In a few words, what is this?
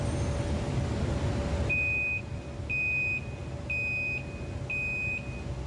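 reversing alarm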